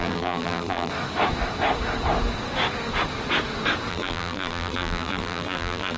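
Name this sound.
bee smoker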